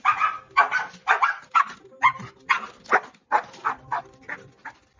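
Dog barking in a quick run of short barks, about two or three a second, growing fainter near the end.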